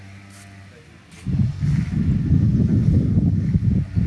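Wind buffeting the camera microphone: a loud, uneven low rumble that starts about one and a half seconds in. Before it, a faint steady low hum.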